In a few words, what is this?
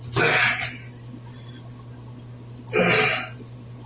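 sigh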